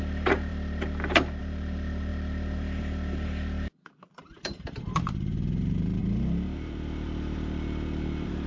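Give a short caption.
An engine running steadily, with scattered light metallic clinks as a wrench works on a jobsite table saw.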